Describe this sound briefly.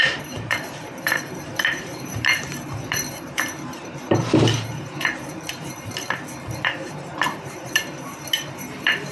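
Wooden rolling pin rolling out pizza dough on a floured board.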